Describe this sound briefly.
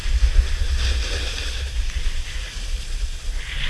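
Wind buffeting an action camera's microphone during a downhill run, a steady low rumble.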